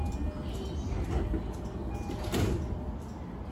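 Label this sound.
train door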